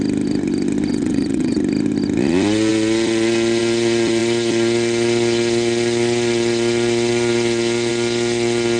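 RCGF 26cc single-cylinder two-stroke gas engine on a model biplane, idling and then opened up about two seconds in, its pitch rising quickly to a steady high-rpm run with the propeller turning. Near the end the throttle is briefly cut back and opened up again.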